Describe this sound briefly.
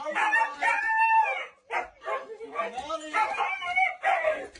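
A husky 'talking'.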